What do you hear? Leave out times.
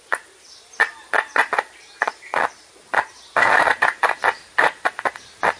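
Loudspeaker cone clicking and crackling as an analog multimeter's test probes touch its voice-coil lead.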